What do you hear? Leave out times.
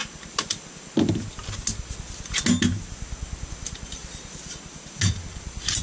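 Irregular sharp metal clicks and a few duller knocks as an AR-15 is broken down: the takedown pins are worked and the upper receiver is pulled off the lower and set aside.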